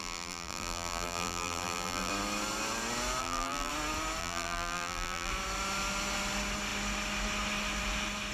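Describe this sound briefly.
Single-cylinder 125cc two-stroke Junior Max kart engine at race pace, heard from on board the kart.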